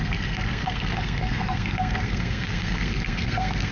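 Cooking cream pouring from a carton into a saucepan of thick white sauce while a silicone spatula stirs and scrapes it, with scattered light clicks against the pan over a steady low hum.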